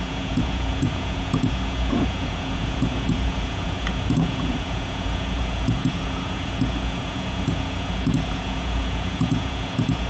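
Scattered, irregular clicks of a computer mouse and keyboard keys, some in quick pairs, over a steady faint hiss and low hum.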